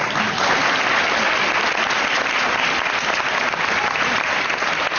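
Audience applause, a dense clapping that breaks out as the string orchestra's piece ends and holds steady.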